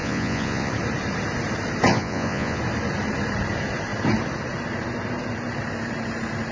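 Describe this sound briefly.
JCB 3CX backhoe loader's diesel engine running while the loader is worked.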